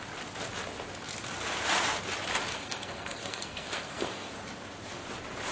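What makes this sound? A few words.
camera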